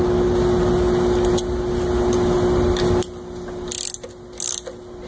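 Torque wrench ratchet clicking in short rapid runs as it tightens the castellated nut on a connecting rod cap. A steady hum with a few separate clicks comes first and cuts off about three seconds in, just before the ratcheting starts.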